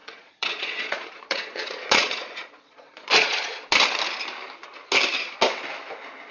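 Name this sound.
popper toy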